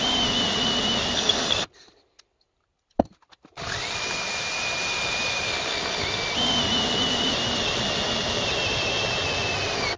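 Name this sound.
drill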